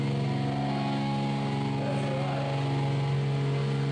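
Amplified electric guitar and bass holding one steady, low, droning chord, with a voice calling briefly over it about halfway through.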